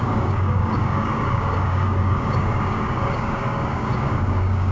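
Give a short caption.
Steady road and engine drone of a car driving at motorway speed, heard from inside the car.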